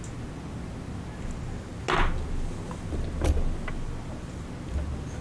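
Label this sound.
hand tools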